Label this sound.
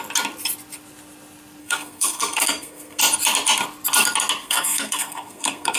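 wrench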